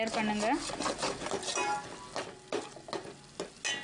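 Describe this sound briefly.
A spoon scraping and knocking against a stainless steel pot while stirring curry-leaf paste frying in oil, with a soft sizzle between the strokes.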